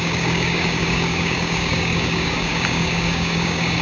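A steady low engine drone with a constant hum and rumble that holds even throughout, with no speech over it.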